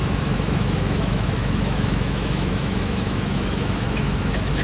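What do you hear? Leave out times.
A steady, high-pitched drone of insects calling, with no break, over a steady low rumble.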